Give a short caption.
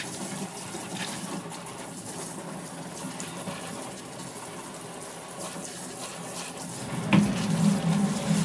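Water from a pull-down kitchen tap running into a stainless steel sink while dishes are scrubbed.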